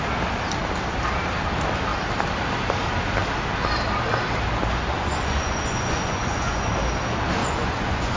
field recording from 2003 using a mini disc recorder and my (then new) audio-technica stereo mic